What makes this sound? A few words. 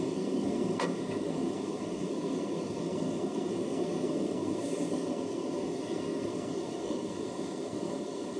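train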